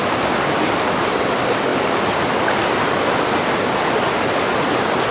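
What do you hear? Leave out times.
Shallow, fast-flowing stream rushing steadily.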